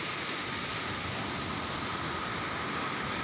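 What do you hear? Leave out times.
Surf breaking and washing up a sandy beach, a steady rush of foaming water that swells and ebbs as each wave comes in.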